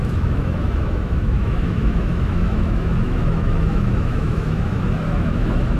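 Steady city street ambience: a low, even rumble of traffic with no distinct events.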